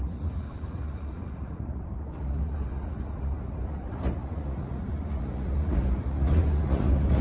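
New York City Subway R62A train on the 6 line pulling out of an elevated station, a steady low rumble of wheels and running gear on the track, with a few light clicks. It grows louder near the end.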